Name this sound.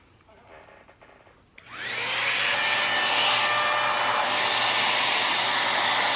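hair styler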